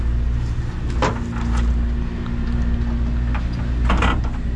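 Steady low machinery hum with a few short knocks and scrapes, about a second in and again near the end, as things are shifted about in a cramped space.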